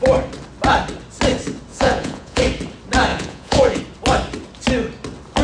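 Rapid roundhouse kicks striking a freestanding heavy bag: a steady run of sharp thuds at a little under two kicks a second.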